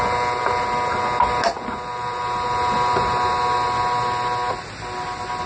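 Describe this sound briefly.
LGB G-scale rack locomotive 22460 running past.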